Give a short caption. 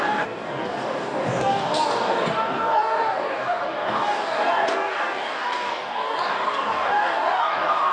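Live basketball game sound in an indoor arena: the ball bouncing on the court, short sneaker squeaks, and voices of players and spectators echoing in the hall.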